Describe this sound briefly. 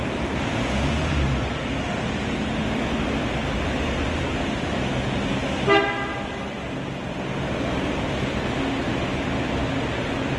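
Vintage GAZ cars driving past in a parade with steady engine noise. Car horns toot over it.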